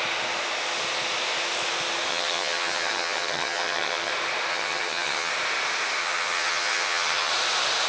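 Boeing 787-8 Dreamliner's GEnx turbofans running as the jet taxis, a steady rush of jet noise with a faint low hum that fades out about two and a half seconds in.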